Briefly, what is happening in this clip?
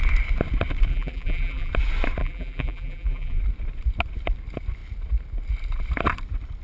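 Mountain bike descending a wet, rough trail at speed: wind rushing over the microphone and tyres rumbling over stones and gravel, with scattered sharp clicks and knocks as the bike rattles over bumps.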